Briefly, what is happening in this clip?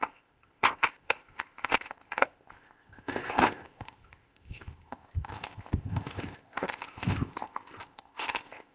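Dry leaves, twigs and brush crackling and rustling in irregular bursts as someone pushes through the undergrowth on foot, with sharp snaps mixed in.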